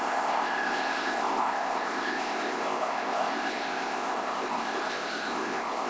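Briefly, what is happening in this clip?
Bagless upright vacuum cleaner running steadily as it is pushed over a tiled floor: an even rushing of air under a steady high motor whine.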